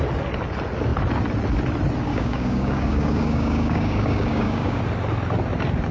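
Earthquake-triggered rockslide: a steady low rumble of rock and debris pouring down a cliff face, with a few sharp cracks of rocks striking.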